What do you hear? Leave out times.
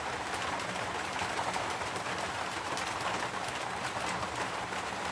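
Rain falling on an asbestos-cement (fibre-cement) roof, heard from inside beneath it: a steady, dense patter of drops that keeps up without a break.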